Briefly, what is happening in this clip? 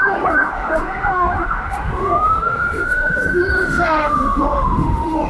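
Emergency vehicle siren over city street noise. It first climbs in pitch.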